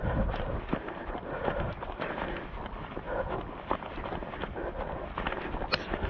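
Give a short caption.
Footsteps on a paved road, with wind rumbling on the microphone.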